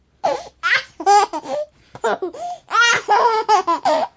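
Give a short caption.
A baby laughing in runs of short, rapid laughs, starting with a loud high-pitched laugh.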